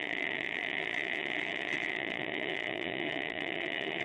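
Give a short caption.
Racing motorcycle engine heard from on board, its pitch rising and dropping again and again through gear changes.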